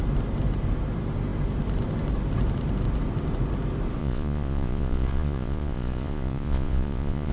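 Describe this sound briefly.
Steady road noise and low engine hum of a car driving at an even speed, heard from inside the cabin.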